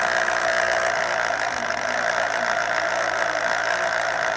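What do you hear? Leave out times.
Electric citrus juicer running steadily, its motor turning the reamer while an orange half is pressed down onto it.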